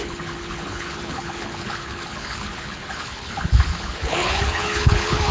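Force1 Velocity H102 RC boat's electric motor humming faintly at low throttle over trickling water. About four seconds in, the motor's whine rises in pitch and holds high as the throttle opens, with a few dull thumps near the end.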